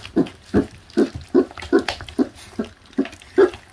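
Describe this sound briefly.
Young puppies chewing and tearing at raw meat.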